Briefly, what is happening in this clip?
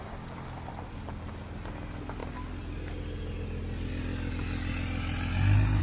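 Volkswagen Amarok's 3.0 V6 turbodiesel idling through a new downpipe and straight-through 4-inch exhaust, a steady deep drone.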